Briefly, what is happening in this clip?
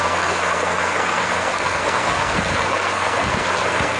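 River water flowing.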